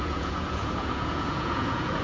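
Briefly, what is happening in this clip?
Steady machinery noise: a low rumble under a higher whir, with no changes.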